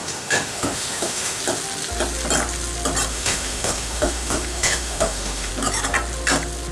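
Steel ladle stirring and scraping tomatoes, onions and split green chillies frying in oil in a steel kadai: a steady sizzle under frequent short clinks and scrapes of metal on metal.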